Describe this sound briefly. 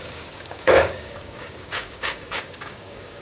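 Orange peel rubbed rapidly back and forth over a long stainless steel rasp grater, grating off the zest.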